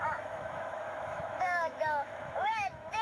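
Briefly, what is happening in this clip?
A man's and a young child's voices inside a car, in short bursts.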